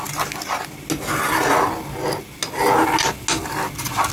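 A metal spoon stirring and scraping a milk-and-cream topping in a nonstick pan as it cooks to thicken, with a few sharp clicks of the spoon against the pan.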